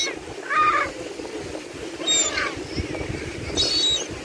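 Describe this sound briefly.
Gulls calling while squabbling over food: a series of about five short, harsh calls.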